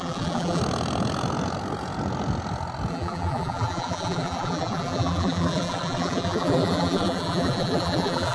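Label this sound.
tractor engine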